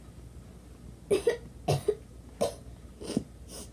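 A girl coughing: three sharp coughs about two-thirds of a second apart, then two softer ones.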